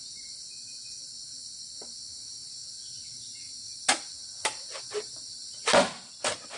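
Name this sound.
tool strikes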